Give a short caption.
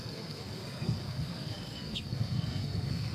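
Steady high-pitched drone of insects, with a low rumble underneath.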